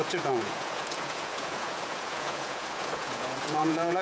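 Caramelizing sugar syrup with almonds in a frying pan, sizzling steadily. A woman's voice talks briefly at the start and again near the end.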